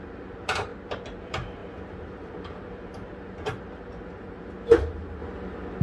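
Scattered light metallic clicks and taps of a screwdriver and small screws at a PC case's metal expansion-slot bracket as the graphics card's bracket screws are taken out. The sharpest click comes about four and a half seconds in, followed by a soft low thump.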